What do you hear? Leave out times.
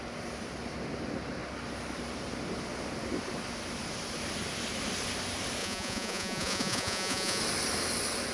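060-DA (LDE2100) diesel-electric locomotive with a Sulzer 12LDA28 V12 engine approaching slowly at the head of a tanker train. The diesel runs steadily under the wheel and rail noise, swelling gently as it nears.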